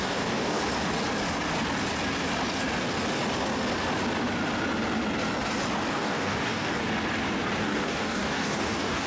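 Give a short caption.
Long train of loaded open-top freight wagons rolling past at speed on jointed track: a steady rumble of wheels with clickety-clack over the rail joints and a faint wavering whine from the wheels.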